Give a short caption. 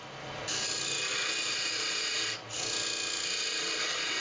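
Lathe tool cutting inside the bore of a spinning Ambrosia Maple ring blank: a steady hissing scrape, enlarging the hole to fit a stainless steel ring core.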